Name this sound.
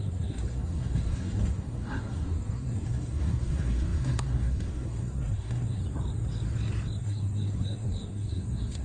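insect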